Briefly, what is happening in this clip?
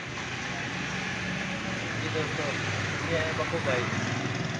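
An engine idling steadily, a low even hum, with faint voices talking over it.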